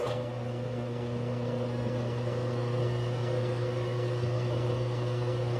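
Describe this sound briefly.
A milling machine spinning a single-point hole cutter, a ground-down broken center drill in a boring head, as it cuts into thin sheet metal.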